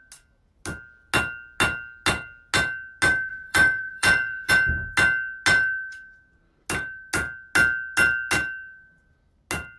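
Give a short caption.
Hand hammer striking a red-hot piece of old scythe steel on a steel anvil.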